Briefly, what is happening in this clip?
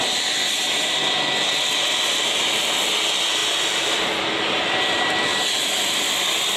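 Spray-extraction washing vacuum cleaner running loudly, its nozzle drawn over fabric upholstery.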